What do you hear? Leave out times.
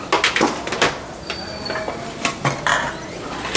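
Metal tongs clinking and scraping against a large aluminium pot and its conical lid while pieces of goat tengkleng are lifted out.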